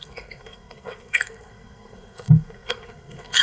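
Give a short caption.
Close-miked eating sounds of amala, soup and meat eaten by hand: wet chewing, lip smacks and finger-licking, heard as an irregular run of short sharp clicks and smacks with brief pauses.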